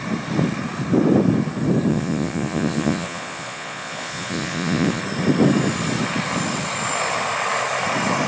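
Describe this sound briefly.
de Havilland Canada DHC-6 Twin Otter's twin turboprop engines and propellers running loud.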